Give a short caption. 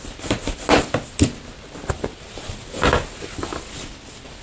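Embroidery handling sounds: a needle and ribbon pushed and pulled through fabric stretched taut on a frame, giving a few sharp taps and short rasps.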